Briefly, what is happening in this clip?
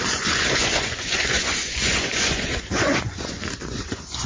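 Heavy canvas bag being lifted and carried, its fabric rustling and scraping, with footsteps crunching on dry stubble.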